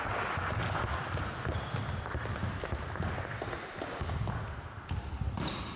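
Several basketballs dribbled at once on a hardwood gym floor: many irregular, overlapping bounces, with a few short high squeaks near the end.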